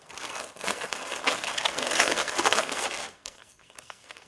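Latex twisting balloons rubbing and rustling against one another as a finished balloon sculpture is gripped and adjusted in the hands. The scratchy rubbing goes on for about three seconds, then dies down.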